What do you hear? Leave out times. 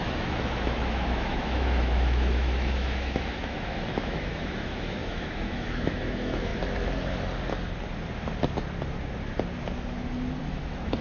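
City street traffic on wet roads in the rain: a steady hiss of tyres and rain.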